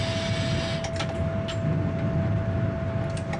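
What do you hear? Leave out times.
Diesel railbus, a DR class 772 'Ferkeltaxe', running along a branch line: a steady rumble of engine and wheels on the rails under a constant high tone.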